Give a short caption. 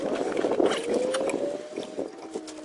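Scuffing and rustling of clothing and gravel as a person crawls under a pickup truck to take down its spare tire.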